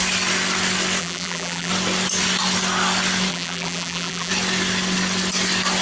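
Chicken pieces coated in garlic and ginger paste sizzling steadily in hot oil in a kadai while a spatula stirs them, with a few faint scrapes. This is the kosha stage of a Bengali chicken curry, the masala being sautéed down until the oil separates.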